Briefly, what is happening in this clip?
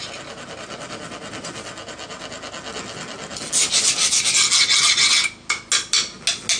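Ridged metal sand funnel (chak-pur) being rasped with a metal scraper, which sets the coloured sand trickling out in a thin stream.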